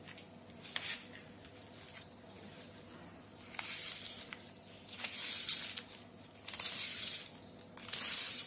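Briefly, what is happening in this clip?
Kitchen knife slicing through half a head of raw cabbage on a plastic chopping board.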